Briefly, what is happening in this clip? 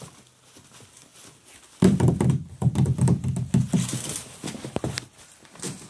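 Five-week-old puppies scrambling through shredded paper: light rustling and patter of paws.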